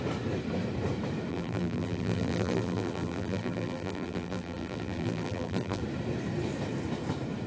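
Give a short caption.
Freight train of tank wagons and flat wagons rolling past close by, the wheels clattering over the rail joints.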